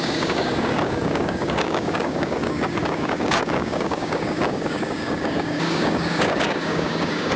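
Wind buffeting the microphone over the steady running of an open-bed military cargo truck driving at speed, with scattered knocks and rattles throughout.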